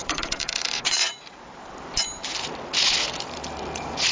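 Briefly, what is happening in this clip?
Brass parts of an antique French clock movement clanking as they are handled.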